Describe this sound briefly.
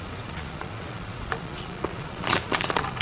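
Light clicks and small taps of metal parts being handled as the water pump cap is fitted and its screw started by hand on a motorcycle engine.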